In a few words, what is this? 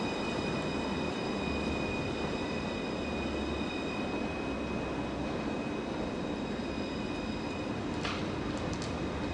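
tram wheels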